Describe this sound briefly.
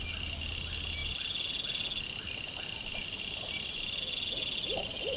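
Night insects chirping steadily in a repeating pattern.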